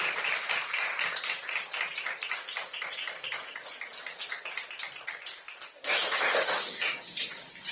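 A roomful of people applauding, many hands clapping, the clapping thinning out over about six seconds. About six seconds in comes a sudden louder burst of noise that dies down again within a second or two.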